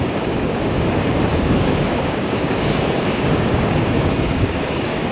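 Ocean surf breaking and washing in the shore break: a steady rushing noise.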